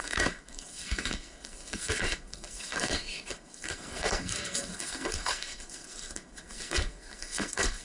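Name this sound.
playing cards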